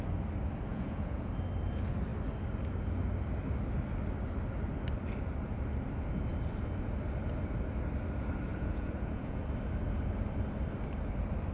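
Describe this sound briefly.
Steady low rumble of harbour background noise, with a few faint clicks.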